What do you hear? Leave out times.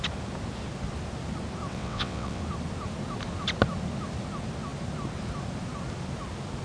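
Birds calling.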